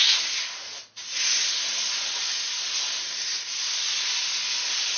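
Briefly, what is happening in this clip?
Compressed-air spray gun spraying a finish coat onto a wooden board.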